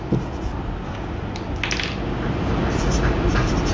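A sticky note being handled on a table, with a small click about a third of a second in, then a felt-tip permanent marker scratching across the paper note as a word is written, growing louder in the last second or so.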